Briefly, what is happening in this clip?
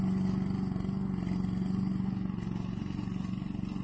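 Four-stroke petrol engine of a tracked remote-control robotic lawn mower running steadily as the mower crawls across grass.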